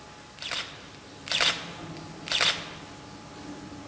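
Three short scuffs or scrapes about a second apart, the last two louder, over a faint steady hum.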